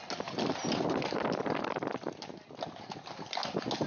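Many horses' hooves clip-clopping on a tarmac road, irregular overlapping hoofbeats of a large group of horses walking past.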